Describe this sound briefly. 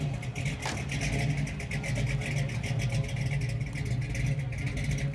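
Chevrolet Camaro engine idling steadily through its exhaust.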